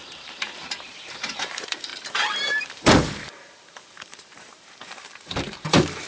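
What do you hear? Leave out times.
Knocks and handling noises inside a parked car.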